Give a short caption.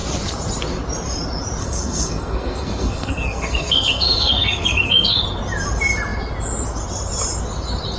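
Outdoor bird calls.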